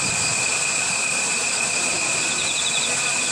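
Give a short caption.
Chorus of singing insects such as crickets: steady high-pitched trills.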